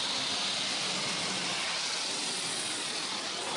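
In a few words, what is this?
car wash spray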